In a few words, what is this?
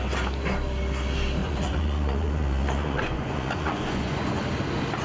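excavator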